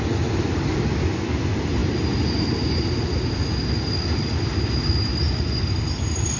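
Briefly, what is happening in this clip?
Passenger coaches of rapid train 133 rolling past on the rails, a steady low rumble of wheels on track.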